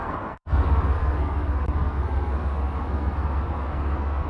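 Wind buffeting the microphone: a steady low rumble with a faint hiss above it, starting after a brief silent gap about half a second in.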